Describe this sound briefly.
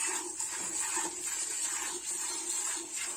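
Cow being milked by hand: repeated short squirts of milk hitting a steel bucket. Insects chirr steadily in the background.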